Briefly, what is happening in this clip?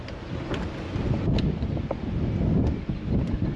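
Battery-powered caulking gun's electric motor running steadily as it pushes out sealant.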